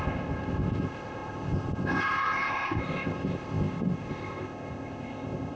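Vietnamese bamboo kite flutes (sáo diều) humming overhead: a steady horn-like chord of several tones, with a brighter, higher tone swelling about one and a half seconds in and fading a second later, over a low rumbling noise.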